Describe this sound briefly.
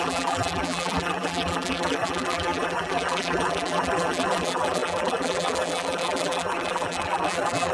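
Lionel O27 model trains running on three-rail tubular track: a steady whir of the locomotive motors with the rattle of wheels on the rails.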